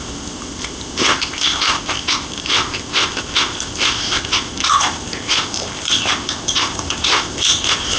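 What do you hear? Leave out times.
Close-miked chewing of a mouthful of spicy stir-fried octopus with melted cheese.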